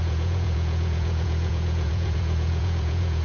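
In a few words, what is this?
car engine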